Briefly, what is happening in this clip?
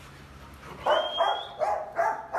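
Dogs (a Rottweiler, a German Shepherd and a Labrador) barking in quick runs while play-fighting.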